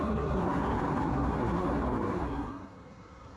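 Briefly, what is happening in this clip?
Tractor engines running on the road.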